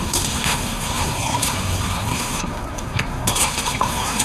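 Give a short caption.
Wire whisk stirring water with sugar, salt and ginger slices in a stainless steel saucepan: liquid swishing.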